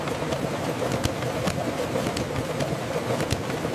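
Sheet-fed banknote printing press running: a steady machine noise with irregular light clicks and clacks as sheets are delivered onto the stack.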